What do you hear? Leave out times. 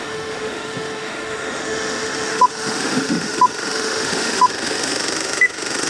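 Film projector running steadily, with film countdown-leader beeps over it.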